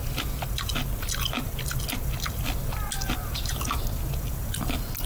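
A person chewing a mouthful of leafy miso soup close to the microphone, with scattered small clicks and crunches.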